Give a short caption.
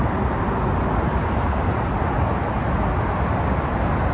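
Steady roar of Interstate 5 freeway traffic: a continuous wash of noise with no single vehicle standing out.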